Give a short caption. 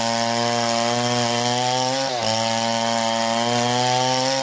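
Chainsaw running under load, cutting trembesi wood.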